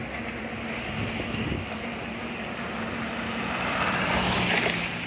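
Road traffic: a steady engine hum under even road noise, with a vehicle passing and swelling louder about four to five seconds in.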